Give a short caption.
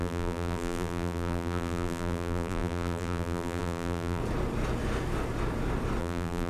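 A steady low hum in the shop.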